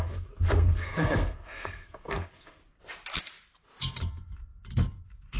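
Diesel heater's plastic housing being worked loose and pulled off on a wooden bench: a series of plastic thunks and knocks, with a sharp click about three and a half seconds in and a louder, noisy stretch of handling near the end.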